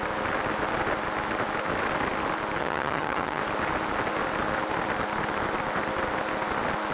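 Steady rush of air over the onboard camera of a radio-controlled ASW28 model glider in flight, with the faint steady hum of its nose motor and spinning propeller underneath.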